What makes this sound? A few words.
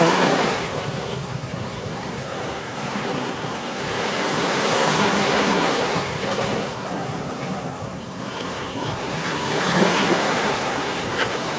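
ocean waves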